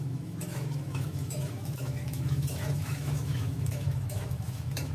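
Whole spices (small cardamom, cinnamon, cumin seeds) sizzling in hot oil and ghee in a metal kadai, with a metal spatula scraping and clinking against the pan at irregular moments as they are stirred, over a steady low hum.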